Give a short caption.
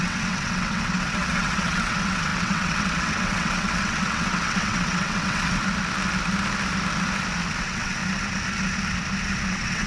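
Piper PA-18-150 Super Cub floatplane's four-cylinder air-cooled engine and propeller running steadily in flight.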